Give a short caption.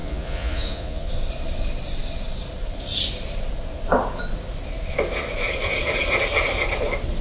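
Kitchen food-preparation sounds.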